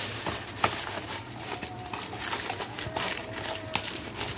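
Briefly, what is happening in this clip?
Plastic parcel wrapping crinkling and rustling as it is pulled and cut away from a box by hand.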